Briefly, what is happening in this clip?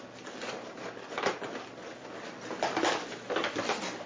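Crunching and chewing of a crisp taco shell.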